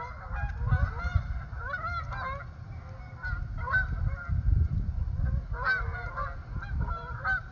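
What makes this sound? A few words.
geese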